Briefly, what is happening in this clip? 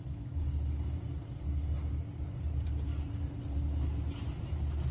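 Loaded dump truck's diesel engine running with a low, pulsing rumble as the truck drives slowly across a dirt site.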